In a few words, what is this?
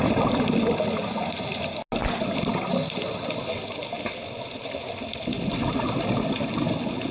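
scuba bubbles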